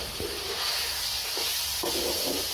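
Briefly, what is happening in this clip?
Goat liver sizzling in a metal pot while a wooden spoon stirs in freshly added ground spices.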